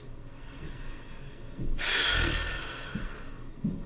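A man's long sigh, a breathy exhale about two seconds in lasting over a second, with faint breathing before it.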